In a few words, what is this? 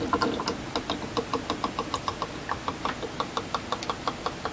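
ink bottle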